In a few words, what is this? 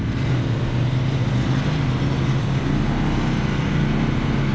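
UTV engine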